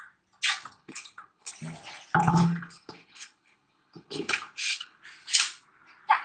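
Bath water splashing and dripping in a metal washbasin while a baby monkey is bathed, in short, separate splashes, the loudest about two seconds in.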